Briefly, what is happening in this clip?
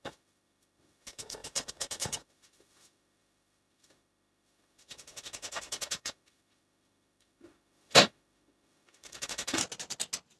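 Screwdriver driving and tightening screws on the extruder's mounts, in repeated short bursts of rapid scratchy clicking with pauses between them.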